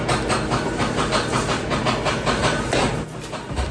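Pet hamster gnawing in the background: a fast run of small clicks, several a second, with one louder click about three seconds in.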